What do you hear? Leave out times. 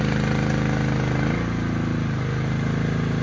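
Mini excavator engine running steadily while digging, its pitch dipping briefly several times as the arm and bucket work the soil.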